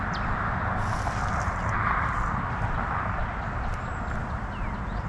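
Steady low rumbling outdoor noise, with a few faint high chirps.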